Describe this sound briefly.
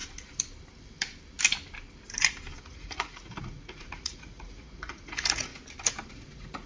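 Protective plastic film being peeled off a new router's casing.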